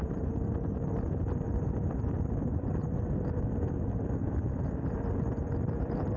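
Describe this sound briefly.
Heavy wind buffeting on a motorcycle-mounted camera's microphone over the steady drone of a Suzuki GSX-R750's inline-four engine cruising at a constant speed.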